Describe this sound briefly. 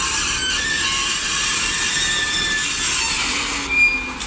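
LTMG LT955 wheel loader's diesel engine working under load as it scoops gravel, carries the raised bucket and tips it into a dump truck, with high steady squeals coming and going.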